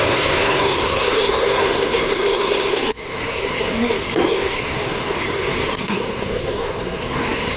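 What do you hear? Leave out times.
Marinated mutton and fried onions sizzling in oil in a pressure cooker while a spatula stirs them, scraping and knocking on the pot: the first stage of browning the meat.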